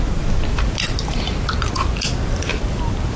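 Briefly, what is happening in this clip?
Close-miked chewing of a mouthful of cheese-sauced loaded fries with the mouth closed: soft wet mouth sounds with a few sharp clicks.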